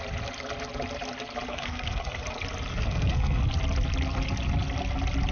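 Water from a garden hose pouring into a 3-inch PVC pipe, filling it, with a steady tone sounding over the splashing. A low rumble joins about halfway in, and the sound cuts off abruptly near the end.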